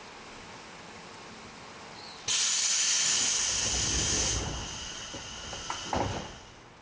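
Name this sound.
train doors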